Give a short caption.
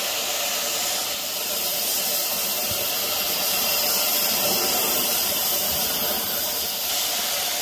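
Metal-cutting torch hissing steadily as it cuts apart a seized steering pin and bushing.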